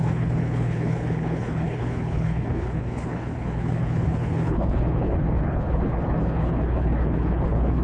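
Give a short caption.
Wind buffeting the microphone: a steady low rumble.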